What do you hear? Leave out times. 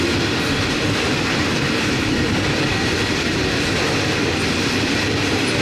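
Coal wagons of a long freight train rolling past at steady speed: a steady, unbroken running noise of steel wheels on rail.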